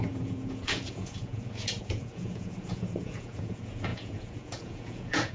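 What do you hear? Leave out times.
Felt whiteboard eraser rubbing across a whiteboard.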